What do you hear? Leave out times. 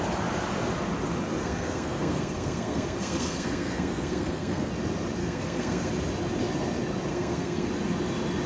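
Freight train of boxcars and tank cars rolling past: a loud, steady rumble of steel wheels on the rails that goes on without a break.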